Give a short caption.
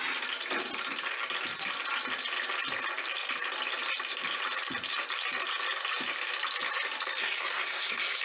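Whole spices tempering in hot oil and ghee, sizzling steadily.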